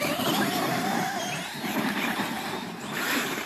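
Traxxas X-Maxx 8S radio-controlled monster trucks driving over snow and dirt: the electric motors whine, with a wavering pitch as the throttle changes, over steady tyre and ground noise.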